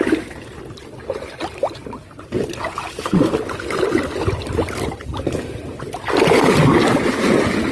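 Water splashing and dripping as a gill net is pulled out of the water with fish caught in it, with irregular splashes and a longer, louder rush of splashing about six seconds in.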